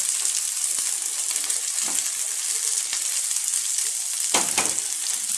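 Hot oil sizzling in a kadai as shredded carrot and beetroot are tipped in and stirred with a wooden spatula, with a few knocks of the spatula against the pan near the end.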